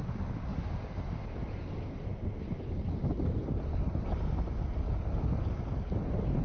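Wind noise from the airflow of paraglider flight hitting the camera's microphone: a loud, steady, low rumble with no break.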